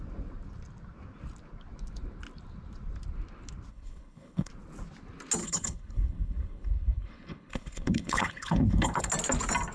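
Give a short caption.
Clattering and knocking of fishing gear against a canoe's hull while a just-landed brook trout is handled.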